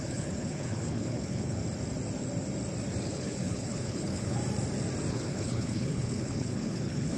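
Night-time outdoor ambience: crickets trilling in a steady high tone over a low, even rumble.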